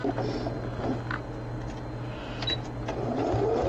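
Electric sewing machine running slowly as it stitches a seam through layered fabric scraps: a steady low hum with a few light clicks, picking up speed near the end.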